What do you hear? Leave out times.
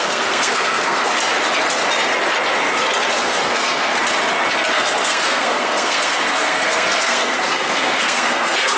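Steel-ball forging and rolling line machinery running: a steady, loud mechanical rattle and rumble, full of quick small metallic clicks.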